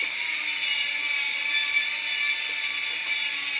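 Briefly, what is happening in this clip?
Electric angle grinder running steadily while it is worked along a long steel rod, its whine wavering slightly as the load changes.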